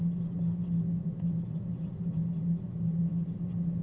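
Steady low hum of background noise, even in level, with no distinct events.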